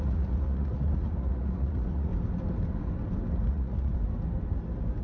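Steady low road and engine rumble inside the cabin of a moving Buick car.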